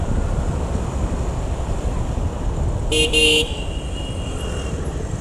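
Steady low rumble of a motorcycle riding through city traffic. A vehicle horn honks once, for about half a second, about three seconds in.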